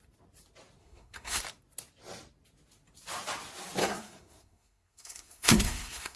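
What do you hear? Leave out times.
Plastic candy-bar wrappers rustling and crinkling as the bars are handled, in several separate bursts.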